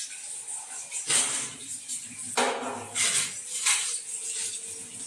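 Steel utensils clattering and clinking in a kitchen sink as dishes are washed by hand, with a handful of sharp knocks; after one knock a steel vessel rings on for a couple of seconds.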